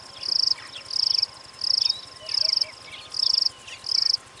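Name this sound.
insect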